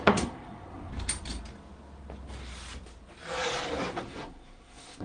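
Workshop handling noise: a sharp click of a clamp about half a second in and a couple of smaller knocks, then an MDF board rubbing and scraping across the workbench top as it is slid and turned, about three and a half seconds in.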